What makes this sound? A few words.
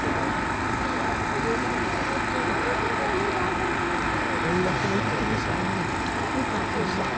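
engine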